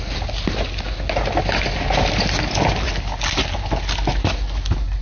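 Steel shovel digging into soft, loose earth: soil crunching and scraping under the blade, broken by several sharp knocks, the loudest near the end.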